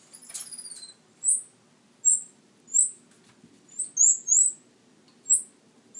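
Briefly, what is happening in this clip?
Small bird chirping: short, very high chirps that sweep upward, some single and some in quick runs of three or four.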